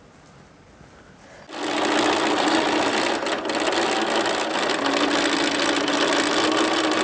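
Bernina sewing machine stitching a seam through pinned quilting cotton. It starts up about two seconds in and runs steadily at sewing speed with an even hum.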